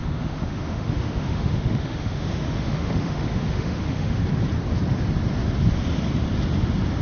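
Sea surf washing and breaking over rock ledges, with wind buffeting the microphone as a low rumble.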